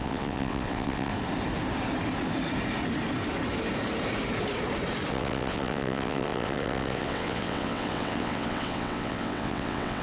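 Diesel locomotive passing close by at low speed, a loud, steady rumble of engine and wheels on the rails with a low hum running through it.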